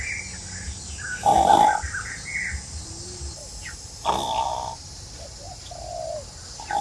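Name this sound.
bird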